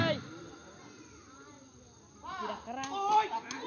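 Spectators and players shouting and calling out. A loud shout trails off just after the start, there is a quieter lull of about two seconds, then several voices rise again with a few sharp knocks among them.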